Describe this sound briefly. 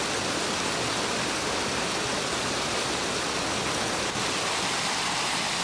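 Creek water pouring over stepped rock ledges in small falls and cascades: a steady rushing and splashing.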